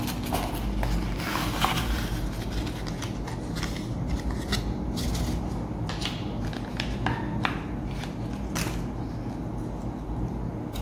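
Cardboard box and paper leaflets being handled by hand: irregular rustles, light taps and scrapes of card and paper. A low steady hum runs underneath.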